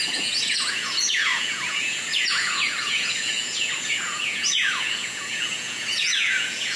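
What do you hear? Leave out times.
Night chorus of frogs.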